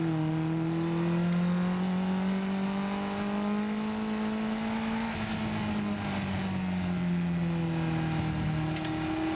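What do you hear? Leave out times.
Mazda MX-5-engined Seven-style race car's four-cylinder engine heard from the open cockpit, its note rising in pitch under acceleration and dropping on braking and downshifts several times. A steady rush of wind and wet-track spray noise lies underneath.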